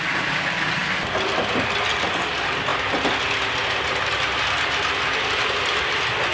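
HO-scale model trains running on the layout's track: a steady rolling noise of small wheels on rail.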